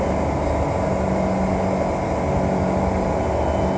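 Steady interior noise of a Kawasaki C151 MRT train: an even rumble with a constant low hum and no change in pitch.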